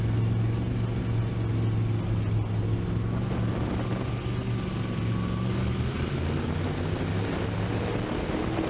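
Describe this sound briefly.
Open-wheel modified dirt race car's V8 engine heard from inside the cockpit under racing load.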